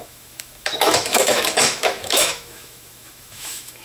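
Sewing machine stopping at the start, then a few sharp clicks and a cluster of clicks and light knocks over about a second and a half as the quilted fabric is freed from the machine and handled.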